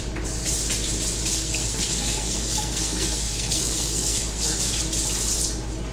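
Kitchen sink tap running as hands are washed under it; the water comes on about half a second in and shuts off near the end.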